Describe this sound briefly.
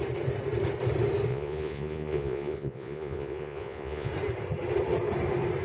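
Snowplow dump truck passing close.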